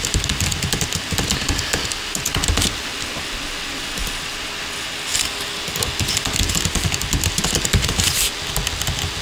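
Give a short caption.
Typing on a computer keyboard.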